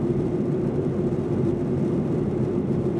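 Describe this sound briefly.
Steady in-cabin drone of a Boeing 737-800 airliner in flight during its descent for landing: engine and airflow noise with a steady hum running through it.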